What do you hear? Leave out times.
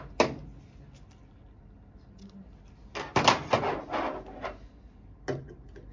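Metal surgical instruments (needle holder, forceps) clicking and clattering as they are handled and laid down.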